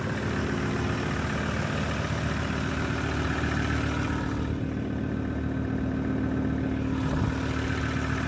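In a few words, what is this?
diesel engine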